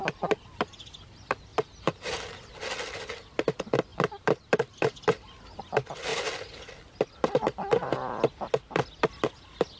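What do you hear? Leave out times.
Hens pecking at a hand-held plastic feed jar: rapid, irregular sharp taps of beaks on the plastic, with hens clucking over it in three longer stretches.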